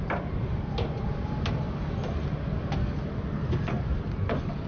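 Outdoor background noise: a steady low rumble with scattered short sharp clicks, about one a second.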